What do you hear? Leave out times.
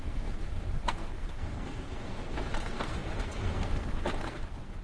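A 44-foot Marine Trader trawler's diesel engine running steadily underway, a low rumble, with wind buffeting and a few short clicks and knocks.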